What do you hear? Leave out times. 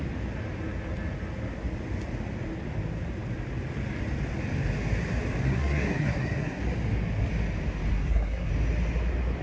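Town street ambience dominated by road traffic: vehicles running past with a steady low rumble, and a few brief pitched engine or horn sounds.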